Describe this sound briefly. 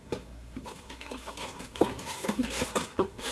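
A cardboard shipping case being cut open and unpacked: packing tape and cardboard scraping and tearing, flaps rustling, and card boxes being slid out and set down.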